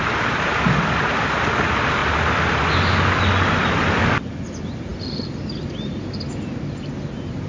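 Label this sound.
river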